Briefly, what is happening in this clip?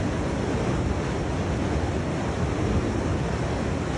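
Water rushing and churning out of a culvert under a concrete crossing into a concrete irrigation canal.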